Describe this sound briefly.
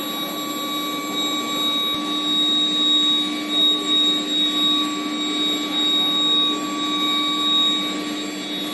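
Induction hardening furnace line running: a steady electrical whine made of several held high and mid tones over machine noise, typical of the induction heating power supply and coils at work.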